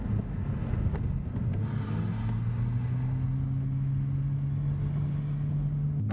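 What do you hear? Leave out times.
Car engines revving, their pitch climbing, holding at steady revs and dropping again several times, heard from inside a car's cabin.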